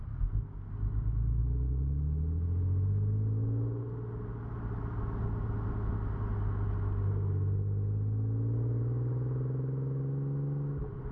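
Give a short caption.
Audi TT 3.2-litre VR6 engine and exhaust on the move, with tyre and wind noise.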